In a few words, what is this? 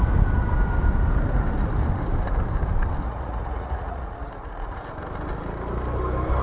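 vehicle horn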